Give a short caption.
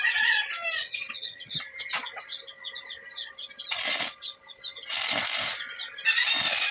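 Stick (arc) welder tacking steel with a rod electrode.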